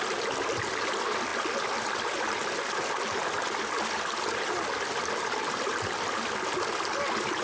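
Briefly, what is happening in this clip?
Shallow rocky stream running steadily over stones and spilling down a small cascade, an even rush of water with no breaks.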